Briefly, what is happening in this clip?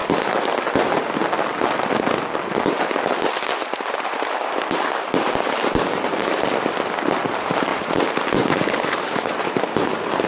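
Many fireworks and firecrackers going off at once across a town: a dense, unbroken crackling with frequent sharp bangs.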